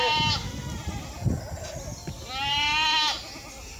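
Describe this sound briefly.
Goats bleating: about half a dozen separate wavering calls.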